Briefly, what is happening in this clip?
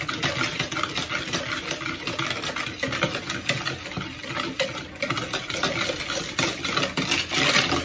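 Wire balloon whisk beating butter and sugar in a mixing bowl: a steady run of quick clicks and scrapes as the wires strike and drag against the bowl.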